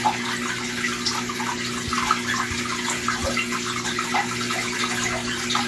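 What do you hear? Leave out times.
Aquarium water circulation from the filters and current pump of a riffle-style freshwater tank: a steady trickling, splashing rush of water full of small crackles and drips, over a steady low motor hum.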